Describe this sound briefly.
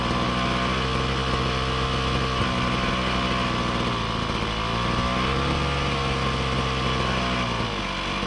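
Small engine of a Koshin EP-10P engine-powered sprayer running unsteadily. Its speed sags and picks up again a few times as the choke and throttle are being set, the sign of an engine that is hard to keep running after a restart.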